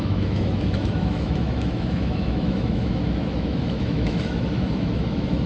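Steady low rumble of background room noise, with a couple of faint clicks about half a second in and again past the middle.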